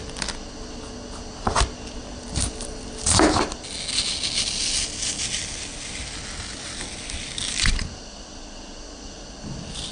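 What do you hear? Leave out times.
Close-up food-prep sounds.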